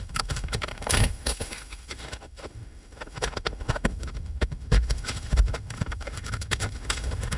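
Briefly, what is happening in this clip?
Plastic dashboard side trim panel of a Toyota RAV4 being pried off with a plastic trim tool: many small clicks and plastic rattles.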